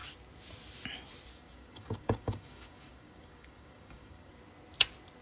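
A few soft taps and clicks of a clear photopolymer stamp and card stock being handled on a craft mat, while the stamp is inked and pressed onto the paper. Three light taps come close together about two seconds in, and a sharper click about five seconds in.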